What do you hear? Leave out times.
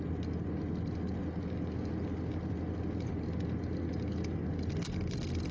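Car cabin road noise at highway speed: a steady low drone of engine and tyres, with a few brief knocks from the road surface.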